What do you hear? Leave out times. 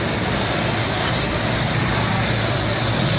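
Gas blowtorch burning with a steady roar as its flame heats a pan of scrap battery lead pieces, with street traffic rumbling in the background.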